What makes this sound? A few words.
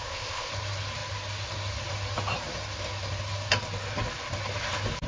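frying food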